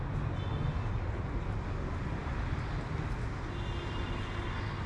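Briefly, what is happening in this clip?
City street traffic: a steady rumble of engines and road noise.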